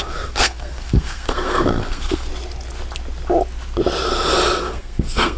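Wooden chopsticks scraping and tapping in a foam takeout container as chicken fried rice is dug into and scooped up: scattered soft clicks and rustles, close to the microphone.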